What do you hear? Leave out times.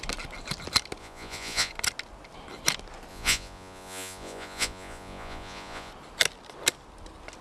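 Knife carving a wooden stick.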